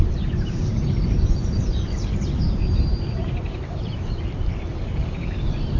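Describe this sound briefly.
Small songbirds singing and chirping, many short trills and high notes overlapping, over a low rumble that swells and fades.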